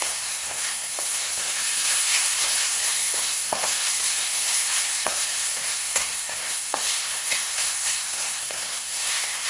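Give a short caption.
Minced pork and garlic sizzling steadily in a wok. A wooden spatula knocks against the pan a few times.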